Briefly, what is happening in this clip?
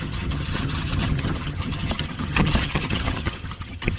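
Mountain bike descending a rough dirt trail: tyres running over dirt and rocks and the bike rattling, with many irregular knocks over a low rumble.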